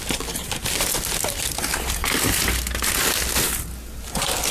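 Empty booster-pack wrappers being crumpled and crinkled up by hand as trash, crackling irregularly, with a few sharper crackles near the end.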